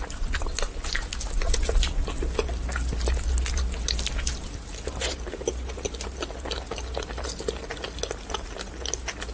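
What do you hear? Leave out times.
Chewing and wet mouth sounds of someone eating luchi, a puffed fried flatbread, with curry, with many small smacks and clicks throughout.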